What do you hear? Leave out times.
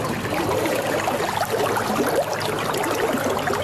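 Running water trickling and burbling steadily, with a low steady hum underneath.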